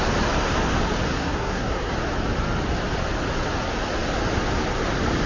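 Steady wash of ocean surf breaking on a sandy beach.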